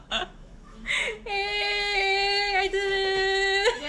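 A woman's voice holding one long sung note for about two and a half seconds, after a second of short laughing sounds.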